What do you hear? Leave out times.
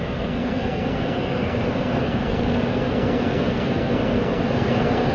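Blower door fan depressurising a house for an air-leakage test.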